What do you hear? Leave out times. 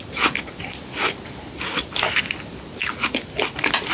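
Close-miked chewing of soft chocolate cake: wet mouth clicks and smacks, many small ones in quick succession.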